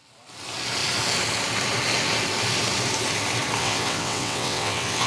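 Salmon fillet sizzling on a hot flat-top griddle as it is turned, a steady hiss that comes in after a brief dropout at the very start.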